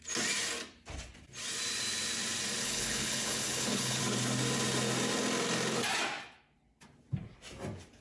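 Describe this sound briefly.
A cordless drill with a 2 1/8-inch hole saw cuts through the sheet-metal wall of a pickup truck bed. It starts with a few short trigger bursts.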